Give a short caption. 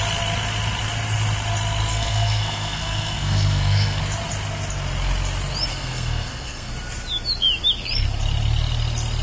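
Distant farm tractor running steadily as it plows, a low drone. Over it a bird chirps repeatedly in short rising notes.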